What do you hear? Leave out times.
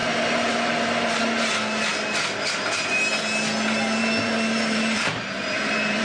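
Breville Ikon centrifugal juicer running under load, its motor giving a steady hum over a loud grinding whir as leafy greens are pushed down the feed chute.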